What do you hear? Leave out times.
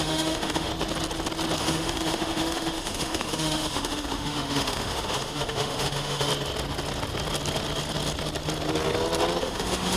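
Kawasaki ZX-6R 636 sportbike's inline-four engine running under way at fairly steady revs.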